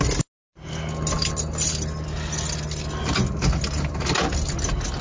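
Car keys jangling, with a couple of sharp clicks a second apart about two and a half seconds in, over a low steady hum.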